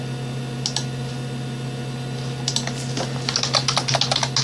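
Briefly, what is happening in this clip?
Typing on a computer keyboard: a few scattered keystrokes.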